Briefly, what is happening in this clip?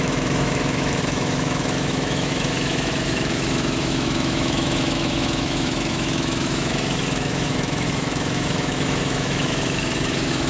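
Boat engine running steadily at an even pitch.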